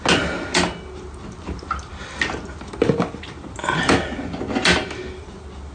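Hands turning a new radiator valve onto its fitting: a handful of sharp, irregular metallic clicks and knocks as the valve body is handled and screwed up by hand.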